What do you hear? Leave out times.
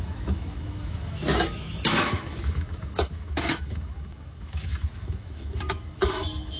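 Steady low rumble of street traffic, with several sharp clinks from steel plates and bowls being handled, two of them ringing briefly.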